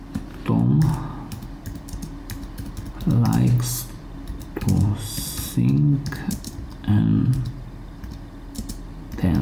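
Typing on a computer keyboard: a run of light key clicks.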